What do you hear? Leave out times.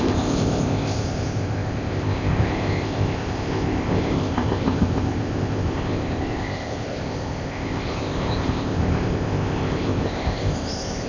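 Freight train of autorack cars rolling past close by: a steady rumble and clatter of steel wheels on the rails, with brief high-pitched wheel squeals.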